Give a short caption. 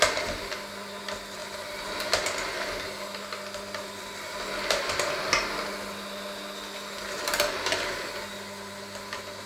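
Electric hand mixer running with its beaters working through thick dough in a stainless steel bowl.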